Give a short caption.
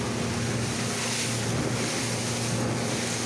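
A boat's outboard motor running steadily at cruising speed, a constant low hum, under the rush of water and spray along the hull and strong wind buffeting the microphone.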